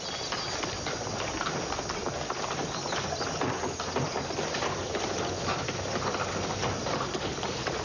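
Horse hooves clip-clopping on cobblestones at a walk, a dense, irregular run of clicks over a steady background of movement.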